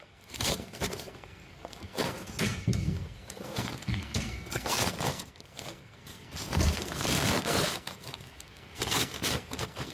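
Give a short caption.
Thin plastic sheeting crinkling and rustling as it is pulled and bunched around a work boot, in irregular handfuls with pauses between.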